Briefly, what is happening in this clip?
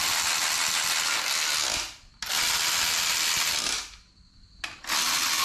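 A ratchet wrench spinning bolts down, plausibly the main bearing cap bolts.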